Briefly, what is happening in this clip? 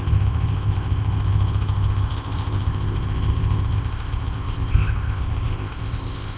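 Steady high-pitched insect chorus, such as crickets, with a low rumble underneath that comes and goes.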